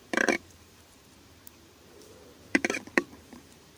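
Metal knitting needles clicking against each other while knit stitches are worked, in two short clusters of clicks: one about half a second in and another, of several clicks, near three seconds in.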